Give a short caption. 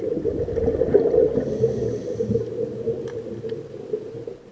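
Scuba diver breathing through a regulator underwater, two breaths.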